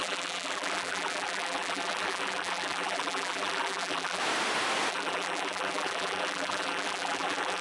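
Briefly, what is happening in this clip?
Mountain stream rushing over boulders and small cascades.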